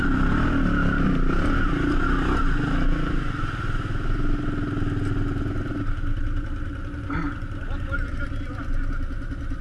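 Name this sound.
ATV engine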